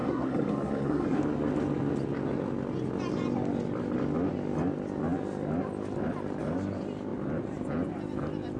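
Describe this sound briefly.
Enduro motorcycle engines running and revving amid a crowd's chatter.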